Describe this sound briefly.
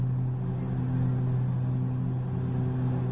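Twin Pratt & Whitney PT6A turboprop engines and propellers of a Beechcraft King Air F90 at takeoff-climb power, heard inside the cockpit as a loud, steady low propeller drone.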